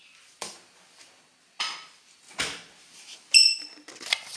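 Kitchen dishes clattering: several separate knocks as plates and bowls are handled and set down on the counter, with one ringing clink a little before three and a half seconds in.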